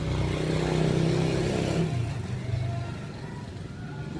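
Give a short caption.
Motor vehicles passing along the street.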